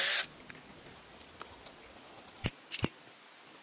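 Cordless drill running in one short burst as it bores through a small wooden heart button, stopping about half a second in. Later come a few sharp clicks from a hand lighter being struck.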